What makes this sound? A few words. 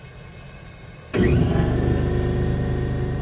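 air compressor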